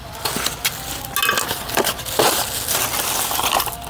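A few light clicks and rustles of small objects being handled on a table, the sharpest about one and a half seconds in.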